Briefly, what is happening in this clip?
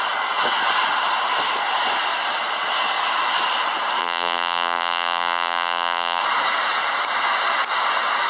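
High-pressure water jets from a semi-automatic nozzle head blasting the fins of an air fin condenser: a loud, steady hiss.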